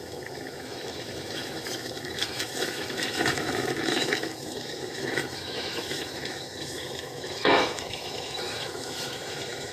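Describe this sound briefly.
Wooden spoon stirring savoy cabbage and pork ribs as they stew in a pot, a soft scraping and churning over the cooking noise.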